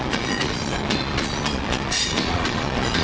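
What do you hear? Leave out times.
Empty grain hopper cars and boxcars of a freight train rolling past close by, their wheels clattering over the rail joints and the level crossing in a dense run of clicks.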